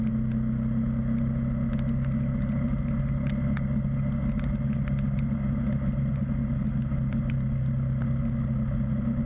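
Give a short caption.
KTM Duke 390's single-cylinder engine running on the move.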